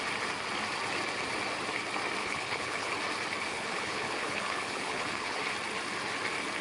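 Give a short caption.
Pieces of turmeric-and-dill-marinated fish frying in hot oil in a pan: a steady, dense crackling sizzle.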